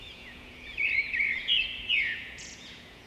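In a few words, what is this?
bird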